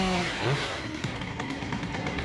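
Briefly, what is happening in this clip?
A compact climbing chainsaw high in a tree, revving up and down in short bursts several times.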